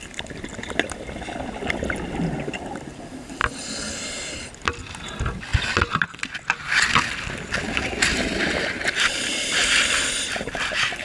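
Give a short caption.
Scuba regulator breathing underwater.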